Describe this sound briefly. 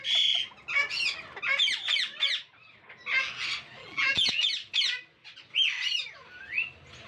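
Indian ringneck parakeets squawking and chirping in rapid, repeated calls.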